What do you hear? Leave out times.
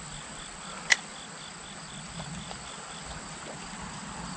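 Insects singing steadily: a constant high-pitched buzz.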